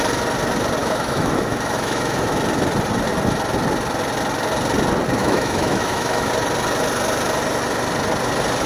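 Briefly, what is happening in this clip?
Coleman CT200U-EX mini bike's 196cc single-cylinder four-stroke engine running steadily as the bike is ridden, with wind noise on the microphone.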